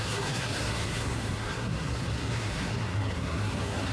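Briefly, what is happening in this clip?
Double-stack container cars of a freight train rolling past close by: a steady rumble of steel wheels on rail, with occasional clicks of wheels over rail joints.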